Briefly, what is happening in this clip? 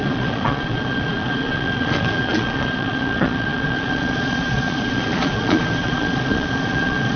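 Raw burger patties being set onto the grate of a Big Green Egg lump-charcoal grill.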